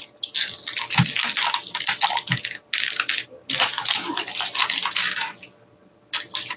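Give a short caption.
Comic books being handled and sorted on a desk: irregular rustling and crinkling in short bursts.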